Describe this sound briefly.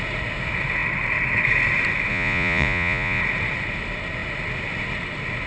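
Steady wind rushing over a camera mounted on a parasail rig high above the sea, with a few sharp knocks from the rig.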